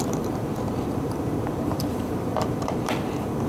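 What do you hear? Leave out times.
Light clicks and ticks of a precision screwdriver being handled and turned while tightening a laptop's bottom-panel screws.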